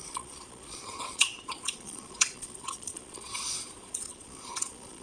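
A person chewing a mouthful of pizza, soft chewing with scattered sharp little clicks of the mouth and crust.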